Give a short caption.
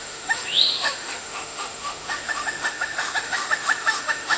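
Pileated woodpeckers calling.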